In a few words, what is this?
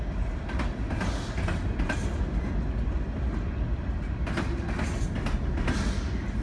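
freight train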